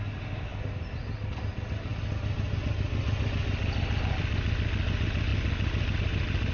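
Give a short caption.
Engine of a KR Motors Mirage 250DR (GV250DR) V-twin cruiser motorcycle, heard first while riding at road speed.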